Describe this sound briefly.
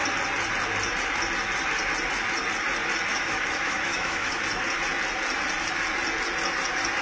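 Vietnamese-made high-speed automatic incense stick (agarbatti) making machine running.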